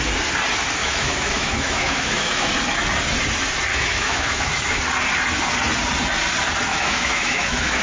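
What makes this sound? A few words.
waterfall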